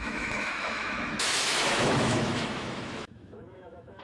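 Missile launching from a warship's deck launcher: the rocket motor's loud roar, which swells sharply about one and a half seconds in and cuts off abruptly a little after three seconds.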